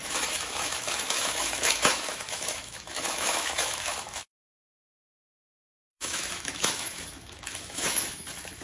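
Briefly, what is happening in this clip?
A plastic bag of small metal screws crinkling and clinking as it is handled, in two stretches broken by short patches of dead silence.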